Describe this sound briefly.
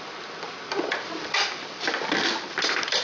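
A mini-lop rabbit crunching popcorn.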